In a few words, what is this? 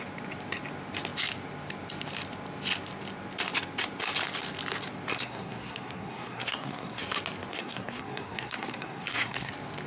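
handling noise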